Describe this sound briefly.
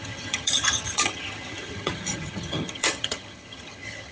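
Metal slotted spoon clinking against a steel kadai as chicken pieces are stirred and turned in it. The clinks come in an irregular series.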